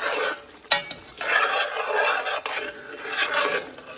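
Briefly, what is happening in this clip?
Tongs turning chicken thighs in a pot of simmering braising liquid: the sauce sloshes and splashes in several stretches, with a few sharp knocks of the tongs against the pot.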